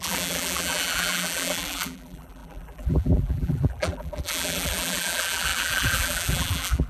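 Cordless drill boring shelf-pin holes through a shelf peg jig into oak plywood, in two runs of about two seconds each. A few low knocks come between the runs.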